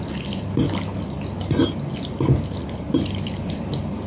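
Wet mouth sounds of someone eating noodles: four short, sharp slurps and smacks, the first the loudest, over a steady low hum.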